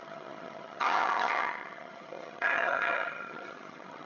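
Two sharp clatters of wooden cribbing blocks dropped onto a concrete floor, about a second and a half apart, each with a short ringing tail.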